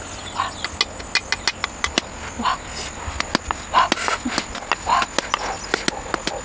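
Sharp, irregular taps of a metal cleaver knocking on the thick shell of an ostrich egg to crack it, two to three strikes a second.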